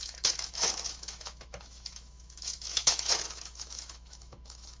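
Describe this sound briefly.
Trading card box and foil packs being torn open by hand, wrappers crinkling and ripping in repeated bursts, with cards shuffled between.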